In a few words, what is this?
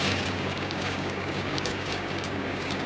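piping bag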